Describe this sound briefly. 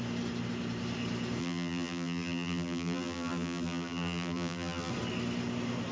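Drift cars at full throttle, their engines revving up and down through a corner, with tyres squealing in several bursts.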